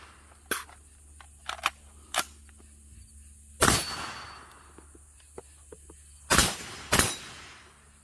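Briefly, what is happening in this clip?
Rifle shots from an 11.5-inch BCM AR-15-type carbine.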